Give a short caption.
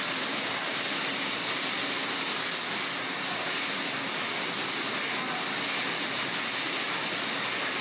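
Steady loud din of candy-line machinery: plastic modular conveyor belts and packing equipment running, with many small clicks and rattles throughout.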